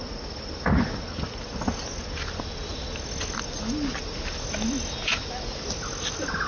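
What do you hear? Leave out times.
Insects giving a steady, high-pitched drone.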